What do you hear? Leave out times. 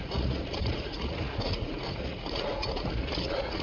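Kona Stinky Dee-lux mountain bike rattling and clattering down a rough dirt singletrack, with tyres rumbling over the trail and wind buffeting the helmet camera's microphone at speed. Sharp knocks come throughout.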